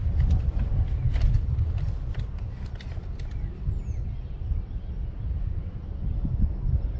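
Wind buffeting the microphone during a ride on an open chairlift, a steady low rumble. Two brief high chirps of a bird come through, about three and a half seconds in and again near the end.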